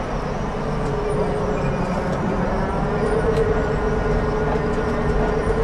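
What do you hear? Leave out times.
Electric drive of the Mercedes Vision AVTR concept heard from the cabin, moving slowly through a turn: a steady whine that fades early.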